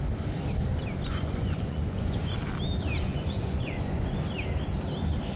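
Birds chirping in short, quick notes over a steady low rumble, with a single sharp click near the end.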